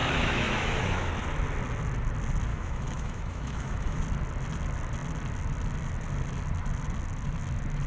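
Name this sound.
car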